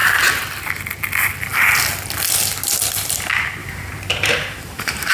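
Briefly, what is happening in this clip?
Small zippered silicone coin purse packed with red beads and glitter being unzipped and handled, its zip and the beads inside making irregular scratchy, crinkly rustles in several bursts.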